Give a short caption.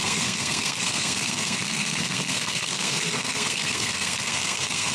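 Steady rushing of running water, a constant hiss with no rhythm.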